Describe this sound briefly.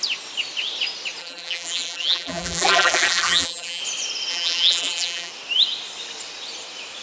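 Birds chirping in many short, quick notes throughout.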